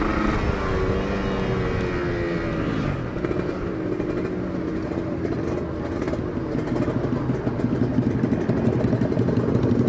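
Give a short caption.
Kawasaki Ninja motorcycle with an Aitech aftermarket exhaust accelerating hard through the gears under full throttle.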